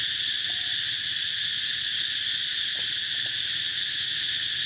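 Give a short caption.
Steady chorus of insects, an unbroken high-pitched drone that holds the same level throughout.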